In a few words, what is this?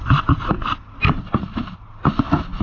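nozzle handling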